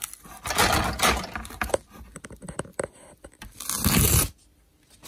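Masking tape being peeled off a plastic terrain tile: two ripping tears, about a second in and again about four seconds in, with small crackles of the tape between.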